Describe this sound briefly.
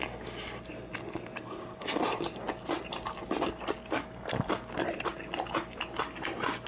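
Close-miked chewing and mouth sounds of a man eating rice and seasoned vegetable side dishes, with many small clicks of metal chopsticks against a stainless steel tray and bowls.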